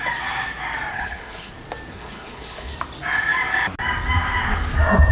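Rooster crowing several times, with chickens clucking. A low rumble joins about four seconds in and is loudest near the end.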